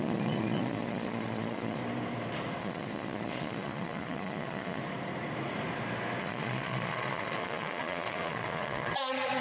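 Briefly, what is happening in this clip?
Fire truck's diesel engine running and pulling out.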